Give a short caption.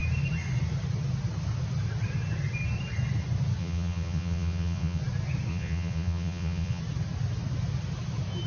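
Outdoor ambience: a steady high insect drone over a low rumble.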